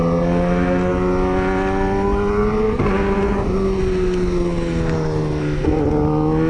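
Sportbike engine heard from the rider's seat while riding in traffic: a steady engine note that climbs slowly and dips briefly twice, about two and a half and five and a half seconds in.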